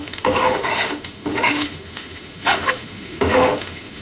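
A steel spoon stirring and scraping egg fried rice around a frying pan in about eight quick strokes, each with a brief metallic ring, while the rice sizzles in ghee.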